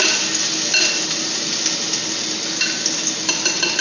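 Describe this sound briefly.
Butter sizzling as it melts in a hot cast iron skillet, a steady faint hiss with a few light clicks and small ticks.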